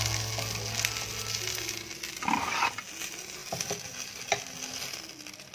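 Buttered sandwiches sizzling on the hot plates of an electric sandwich maker, with a brief scrape and a few light clicks as a wooden spatula lifts them off.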